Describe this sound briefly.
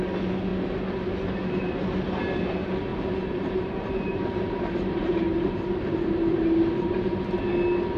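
Empty steel coal cars of a Union Pacific freight train rolling past on curved track, a steady rumble and clatter of wheels on rail.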